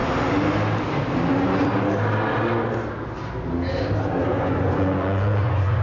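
Many people talking at once, a loud jumble of overlapping voices with no single speaker standing out, over a steady low hum.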